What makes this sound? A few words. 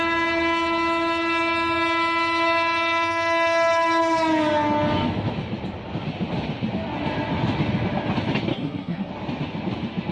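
train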